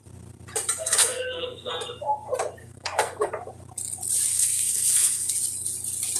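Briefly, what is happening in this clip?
Metal cooking utensils and pots clinking and clattering.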